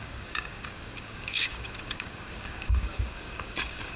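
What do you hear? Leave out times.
Skis, ski boots and bindings knocking and clicking on packed snow as skiers step into their bindings.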